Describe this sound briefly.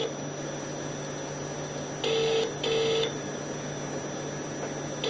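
Telephone ringback tone from a mobile phone.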